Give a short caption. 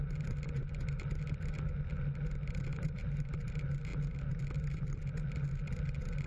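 Engine of a motor vehicle running steadily at an even cruising speed, with road and wind noise.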